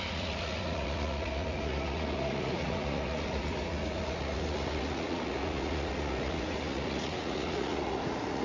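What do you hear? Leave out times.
A class 664 diesel-electric locomotive drawing a train past.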